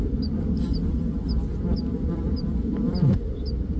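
Flies buzzing around the microphone. One passes close about three seconds in, its buzz falling in pitch as it goes by. A faint high chirp repeats about every half second.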